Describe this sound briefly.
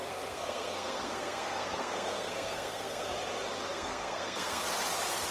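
Hoover CH54115 HushTone commercial upright vacuum running on a hard floor.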